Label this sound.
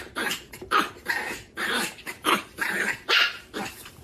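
puppy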